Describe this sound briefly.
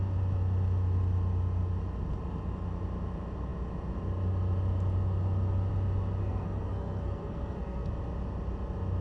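Air-cooled flat-six of a classic Porsche 911 pulling hard on track, heard from inside the cabin.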